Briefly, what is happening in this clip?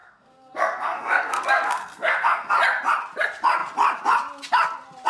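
Small dogs barking and yipping excitedly in greeting.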